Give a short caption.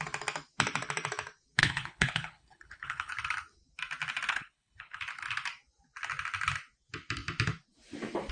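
Custom mechanical keyboard with linear switches and XDA-profile PBT keycaps (Feker FK84T kit, Akko CS Vintage White switches) being typed on. Short runs of keystrokes separated by pauses.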